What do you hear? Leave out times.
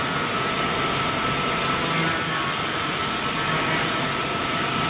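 Spinner TD 42 Triplex CNC turning centre running: a steady mechanical hiss and whir from its spindles and turret drives.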